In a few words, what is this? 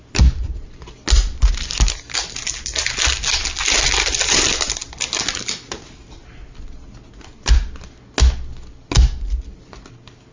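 card pack wrapper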